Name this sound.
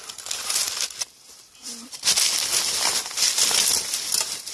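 plastic bag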